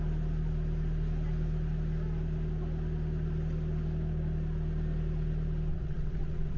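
Motorized outrigger boat (bangka) engine running steadily under way, a constant loud drone.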